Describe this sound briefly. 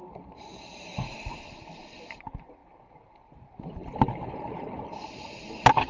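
Scuba diver breathing on a regulator underwater.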